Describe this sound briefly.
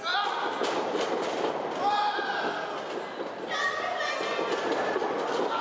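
Wrestlers' bodies slamming and thudding onto the ring canvas, several sharp impacts scattered through, over shouting voices from the crowd in a large hall.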